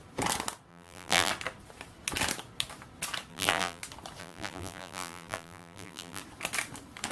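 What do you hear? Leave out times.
Baking paper lining a loaf tin crinkling and rustling in irregular short crackles as a spatula pushes and smooths sticky seed dough into the corners.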